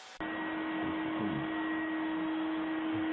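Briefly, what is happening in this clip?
Vacuum cleaners running steadily, their nozzles held against a cat's fur: first a hissing suction.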